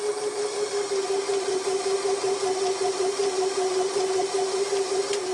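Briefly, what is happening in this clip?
Elna eXplore 340 sewing machine sewing a buttonhole: its motor runs at a steady speed with the needle stitching rapidly.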